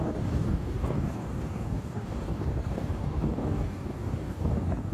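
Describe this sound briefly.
Motorcycle on the move: engine running under steady wind rush on the microphone.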